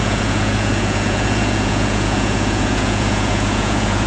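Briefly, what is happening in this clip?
LS compact tractor's diesel engine running steadily as its loader grapple works a pile of logs. A high thin whine comes and goes several times, and there are a few sharp knocks.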